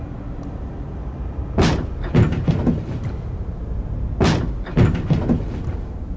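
Restroom stall doors banging open, two bangs about two and a half seconds apart, each followed by a few smaller rattling knocks.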